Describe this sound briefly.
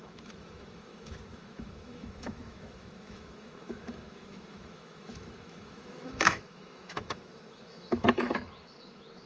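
A honeybee colony humming steadily around an opened hive.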